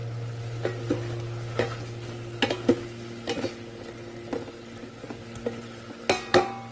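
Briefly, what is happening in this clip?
Wooden spatula stirring and turning beef chunks in a stainless steel Instant Pot inner pot.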